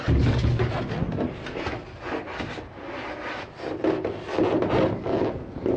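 Foil-faced foam insulation board rubbing and scraping against the ribbed steel ceiling of a shipping container as it is pushed up into place, with a dull thump about a third of a second in.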